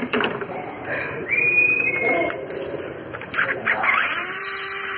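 Clicks and clatter of a socket on an extension being fitted onto an 8 mm engine-cover bolt, then about four seconds in a small cordless power tool whirs up and runs steadily, spinning the bolt out.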